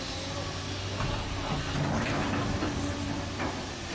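Cat 329D excavator's diesel engine running steadily. From about a second in, stones clatter and knock irregularly in its hydraulic screening bucket as the load is worked, loudest just past the middle.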